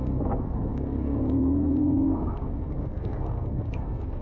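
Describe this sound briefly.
Dirt bike engine running while the motorcycle is ridden over a rough dirt track.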